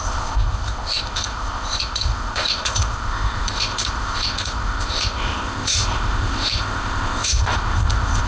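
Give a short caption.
Sharp metallic clicks of a Nextool Huohou multitool as its scissors are unfolded from the handle and the blades opened and closed. The clicks come irregularly, many over the stretch, over a low rumble.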